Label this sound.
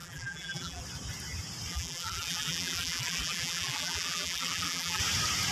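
wind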